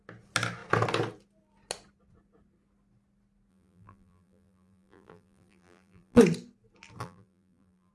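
Whiteboard markers being handled and swapped: short knocks and rustles near the start, a sharp click about two seconds in, and a louder click about six and a half seconds in with a smaller one after it, the snaps and taps of marker pens and their caps. A faint steady hum runs underneath.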